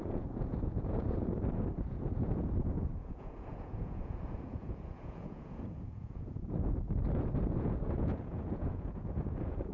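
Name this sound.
wind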